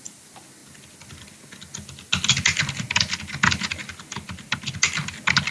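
Computer keyboard typing: quick runs of keystrokes starting about one and a half seconds in, with a brief pause near the middle.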